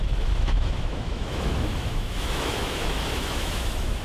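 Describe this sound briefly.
Heavy storm surf breaking against a concrete sea wall, a continuous rushing wash of churning water, with strong wind buffeting the microphone as a deep rumble.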